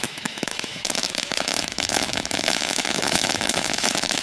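Mass launch of hundreds of bottle rockets from a homemade multi-tube launcher: rapid pops and hissing launches that thicken, about a second in, into a dense, continuous crackling barrage.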